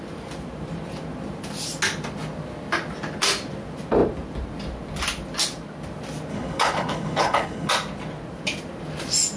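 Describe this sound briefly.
Irregular sharp clicks and clacks of a YC Onion Nut Q1 quick-release camera mount and plates being worked as a camera and tripod head are detached and handled, with a few louder knocks as pieces are set down on a tile floor.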